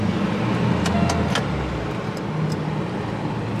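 Car engine idling with a steady low hum, heard from inside the cabin, with a few light clicks about a second in.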